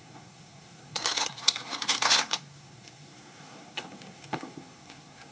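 Plastic LEGO bricks clicking and clattering under the hands as pieces are fitted onto the ship's hull: a quick flurry of clicks lasting about a second and a half, then two single clicks later on.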